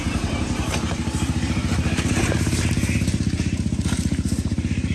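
A small engine idling steadily, with a fast, even pulse.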